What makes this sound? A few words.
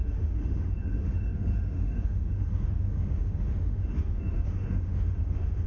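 train horn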